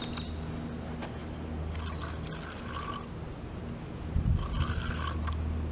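Fishing reel clicking and whirring in short bursts of about a second, twice, as a hooked carp is played, over a low steady hum. There is a low thump just before the second burst.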